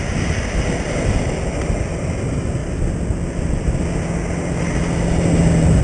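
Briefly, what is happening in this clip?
Wind rushing over the microphone of a camera riding on a moving bicycle, with the rumble of tyres rolling on pavement.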